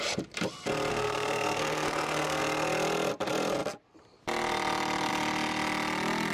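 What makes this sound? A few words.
power drill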